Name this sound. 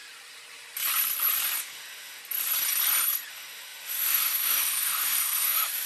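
chipping hammer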